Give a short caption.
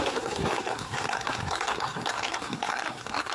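Running footsteps through forest undergrowth, with leaves and branches brushing and crackling against the body-worn camera.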